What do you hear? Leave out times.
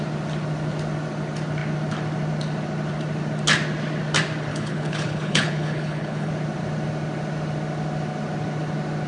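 Steady hum of machinery in a wind tunnel test section with a low drone.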